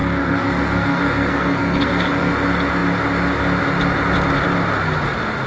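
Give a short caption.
Jet boat engine running at speed under a constant rush of water and wind.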